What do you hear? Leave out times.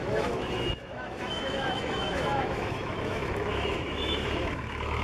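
Voices of passers-by talking over the engine of a yellow Hindustan Ambassador taxi.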